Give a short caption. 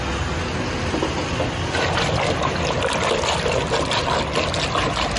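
Steady rumble of road traffic.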